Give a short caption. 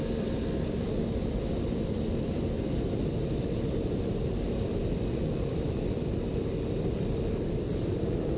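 Turbocharged Sea-Doo RXP 300 jet ski's three-cylinder engine going to full throttle.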